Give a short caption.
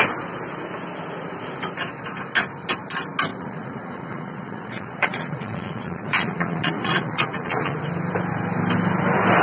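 Scattered sharp metallic clinks and knocks as the parts of a homemade drill-press stand and its clamped hand drill are handled and adjusted.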